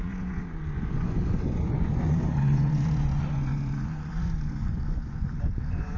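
Engine and propeller of a large aerobatic radio-controlled model plane, running steadily as the plane hangs nose-up in a prop hang. The pitch wavers slightly up and down, and the sound is loudest around the middle.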